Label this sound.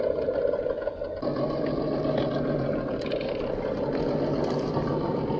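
RC car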